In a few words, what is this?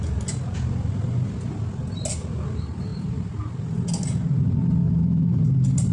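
screws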